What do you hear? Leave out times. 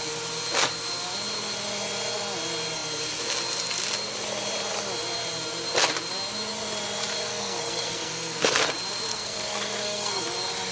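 Upright vacuum cleaner running steadily on carpet, with a few short sharp clicks and rattles scattered through.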